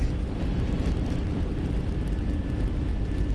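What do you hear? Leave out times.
Airbus A320 cabin noise on descent: a steady, loud low rumble of the jet engines and airflow heard from a seat beside the wing.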